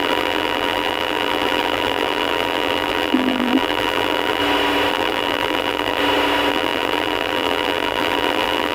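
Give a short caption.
Telephone line held open on hold: a steady hum and hiss.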